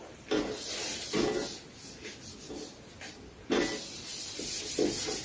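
Whiteboard duster wiping across a whiteboard: soft, faint rubbing swishes, with a sharp knock about three and a half seconds in.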